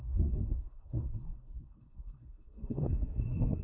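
Carbon sierra-finch (yal carbonero) singing in display flight: a fast run of high, wavering notes, about four a second, that stops suddenly about three seconds in. Wind buffets the microphone throughout.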